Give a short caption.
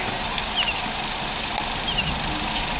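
Steady high-pitched drone of insects.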